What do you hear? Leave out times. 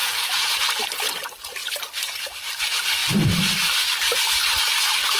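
Water trickling and splashing steadily while a plastic colander of gravel is sloshed in a basin of water.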